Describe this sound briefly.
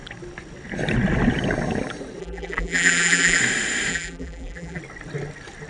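Scuba diver breathing through a regulator underwater.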